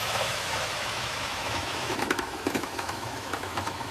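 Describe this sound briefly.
OO-gauge model train, a Hornby RailRoad Class 37 locomotive hauling a rake of coaches, running on the track.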